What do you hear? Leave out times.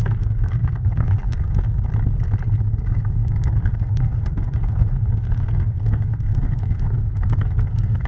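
Steady low rumble of riding up a cobblestone road.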